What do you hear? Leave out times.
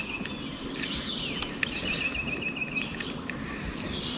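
Insects chirring in a steady, high-pitched drone.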